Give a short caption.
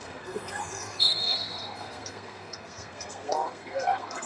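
Indoor wrestling-arena sound in a large echoing hall.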